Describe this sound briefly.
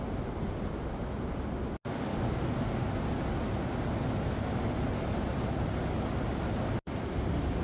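Fast-flowing river water rushing over rocks at the bank: a steady, loud wash of noise, broken off abruptly by several cuts.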